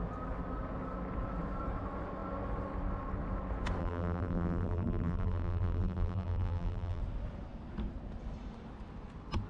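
Rumble of wind and tyres from a moving bicycle, picked up by a handlebar camera, with a steady hum over it at first. It gets quieter about three quarters of the way through as the bike slows to a stop. Two sharp clicks come from the bike or its wire basket, one about three and a half seconds in and a louder one near the end.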